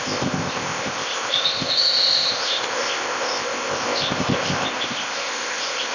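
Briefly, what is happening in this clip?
A swarm of honey bees buzzing close by in a steady, dense hum.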